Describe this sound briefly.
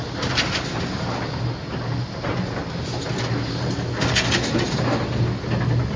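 ZRD7.2-820A nylon fishing net making machine running: a steady low hum under a dense, rapid mechanical clatter.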